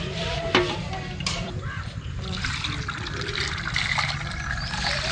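Water draining off boiled phagoosi flower buds, poured from a tilted metal pan into a steel bowl and splashing onto the ground, with a couple of sharp metal knocks. About halfway through, the drained buds are tipped from a steel pot into a bowl.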